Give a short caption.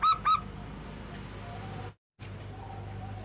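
Zebra dove (perkutut) singing: a rising opening note.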